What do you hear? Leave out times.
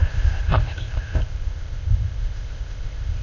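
A forklift truck's engine running at a C-130 Hercules's cargo ramp.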